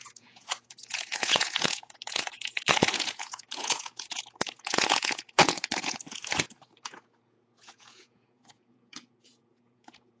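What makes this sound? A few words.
foil wrapper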